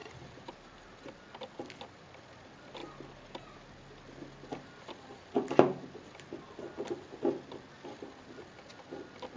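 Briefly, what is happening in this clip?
Scattered clicks and taps of small plastic parts being handled and pressed into place as a Remington hair clipper's battery pack and circuit board are fitted back into its plastic housing.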